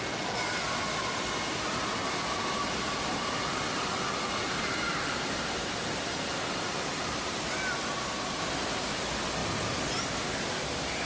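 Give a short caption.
Steady rushing hiss of water spraying and splashing from the fountains and sprays of an indoor water park's wading pool.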